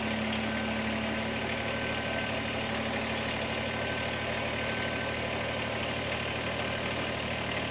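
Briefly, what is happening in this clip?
Kubota BX2380 compact tractor's three-cylinder diesel engine running steadily at a low idle-like speed.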